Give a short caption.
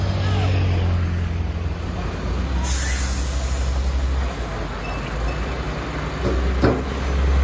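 Heavy MAN TGS truck's diesel engine working hard under load as it hauls a low-bed trailer carrying a crawler crane.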